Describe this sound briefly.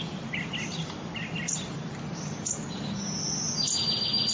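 Birds calling.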